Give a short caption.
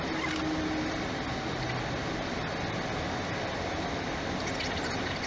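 Steady rush of airflow and engine noise inside an Airbus A320 cockpit in flight.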